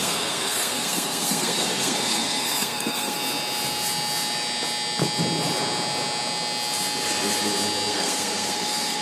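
A steady electrical-sounding hum with a faint high whine, broken by a single sharp click about four and a half seconds in.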